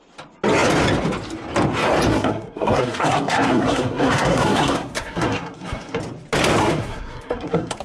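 Loud scraping and clattering of scrap sheet metal being shoved into place on a truck's load, starting suddenly about half a second in, with many knocks and bangs.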